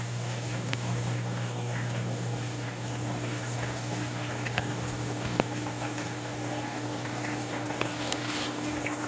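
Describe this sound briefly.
Reef aquarium's pumps and water flow running: a steady low hum with a constant wash of trickling, bubbling water.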